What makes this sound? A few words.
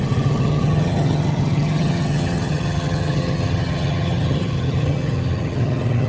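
engine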